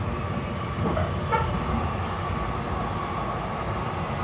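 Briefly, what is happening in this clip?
Moving passenger train heard from inside the car.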